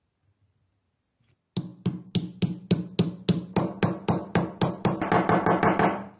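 A run of about twenty sharp wooden knocks as a new wooden handle is driven up into a ball peen hammer's steel head. They start about two seconds in at around three a second and come faster near the end, each with a short ring.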